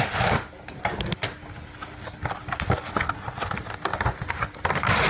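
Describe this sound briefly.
Plastic toy packaging and its cardboard backing being pried and peeled apart by hand.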